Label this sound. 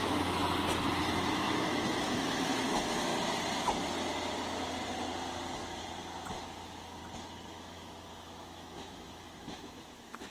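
diesel railcar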